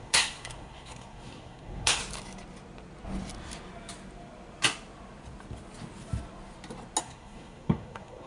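A handful of sharp clicks and taps, spread a second or more apart, from a smartphone and a small precision screwdriver being handled and set down on a silicone repair mat.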